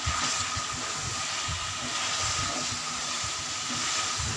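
Chicken pieces frying in hot oil in a metal karahi, sizzling steadily as a metal ladle stirs them through freshly added ground spices, with soft irregular knocks and scrapes from the ladle. This is the bhunao stage, where the spices are fried into the chicken.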